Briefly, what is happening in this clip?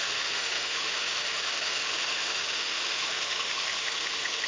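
Toyota 2NZ-FE 1.3-litre VVT-i four-cylinder petrol engine idling warm and steady, with a fast light ticking over its running. A Toyota mechanic judged this noise normal.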